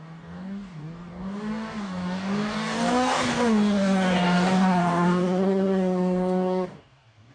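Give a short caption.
Rally cars, among them a Volvo 240, driven hard on a gravel stage. The engines rise and fall in pitch through the gears in about four separate passes, each cutting off suddenly.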